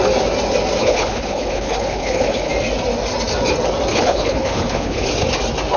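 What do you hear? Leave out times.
Loaded container wagons of a freight train rolling slowly past close by: a steady rumble of steel wheels on the rails, with a few sharp clicks from the wheels and couplings.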